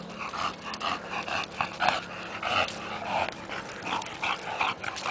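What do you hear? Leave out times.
Bulldog puppies vocalising at play.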